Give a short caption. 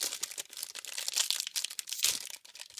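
Foil trading card pack wrapper being torn open and crinkled by hand.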